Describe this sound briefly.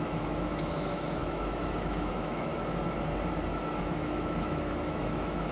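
Steady foundry machinery noise in a resin-sand core shop, with a constant hum and a higher steady whine.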